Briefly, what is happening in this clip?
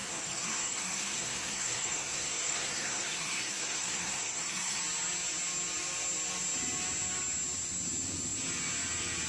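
Hexacopter's six motors and propellers humming steadily in a hover, the pitch wavering a little as it holds position.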